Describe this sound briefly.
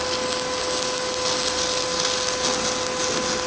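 Stick (shielded metal arc) welding on cast iron with a nickel-iron electrode from an inverter welder: a steady crackling, sizzling arc with a thin high whine. It is heard in several cut-together stretches.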